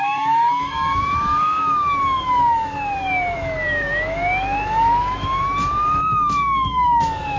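Fire truck siren wailing, its pitch slowly rising and falling in a cycle of about four seconds. A low rumble comes in underneath about half a second in.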